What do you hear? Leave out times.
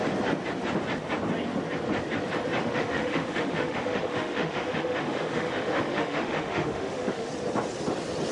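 North British Railway 0-6-0 steam locomotive running, heard from its footplate.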